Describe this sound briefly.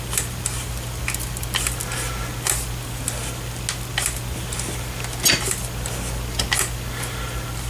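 Lever-action grease gun being pumped into a grease zerk on a lathe's intermediate shaft: about a dozen scattered sharp clicks and clacks of the lever and coupler.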